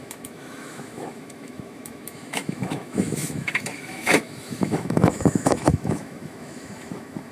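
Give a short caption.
HP all-in-one inkjet printer running.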